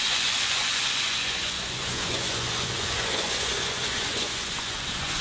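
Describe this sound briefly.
Cabbage stir-frying in a wok over a gas burner: a steady sizzling hiss over the burner's low rumble.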